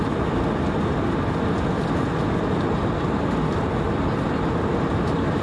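Airbus A320 cabin noise in flight: a steady, loud rush of airflow and engine drone, heaviest in the low end, unchanging throughout.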